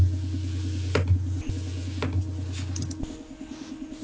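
Silhouette Alta 3D printer faintly running as it loads and heats filament before a print, heard over a video call: a low hum that drops away about three seconds in, with a few soft clicks.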